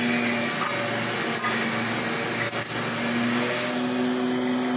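Milk tea boiling in a clay kullad cup set in the embers of a clay stove: a steady hiss with four brief sharp clicks.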